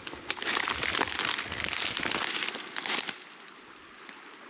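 Dry reeds and grass crackling and rustling, dense and close for about three seconds, then stopping and leaving only a few faint ticks.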